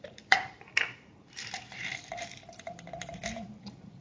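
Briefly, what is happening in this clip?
Noodles being slurped and chewed close to the microphone, with chopsticks clicking against a ceramic bowl.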